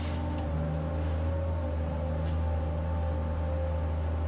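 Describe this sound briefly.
Steady churning of a stainless steel calf milk mixing tank, its agitator running as milk replacer powder is poured in, with scattered clicks.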